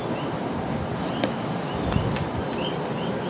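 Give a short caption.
Puppy nosing and chewing a plush toy in a fleece bed: soft rustling and a few small clicks. Under it are faint, short high chirps that come and go irregularly.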